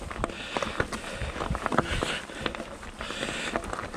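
Mountain bike tyres rolling over a loose gravel and stone track, with many irregular clicks and knocks from stones and the rattling bike.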